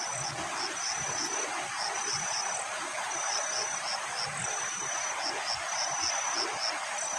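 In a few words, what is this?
insect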